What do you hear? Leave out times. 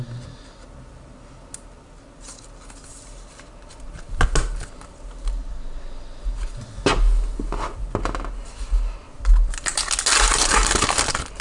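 Foil NRL trading-card pack wrappers being torn and crinkled, with cards handled and scattered light clicks.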